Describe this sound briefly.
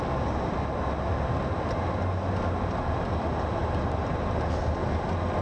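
Steady low rumble of a car's engine and tyres heard from inside the cabin while it drives on a snow-covered road.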